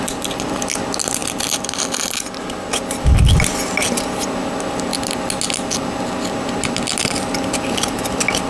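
A small hand tool scraping and clicking against the inside of a 3D-printed plastic cup, trimming it smooth in quick, irregular strokes. A dull low thump comes about three and a half seconds in.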